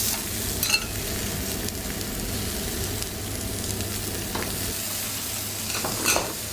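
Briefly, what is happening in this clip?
Split lobster sizzling on a hot teppanyaki flat-top griddle, a steady hiss with a few sharp clicks.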